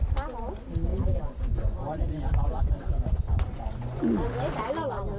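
Several people talking at once in the background, no clear words, over a run of low knocks and thuds.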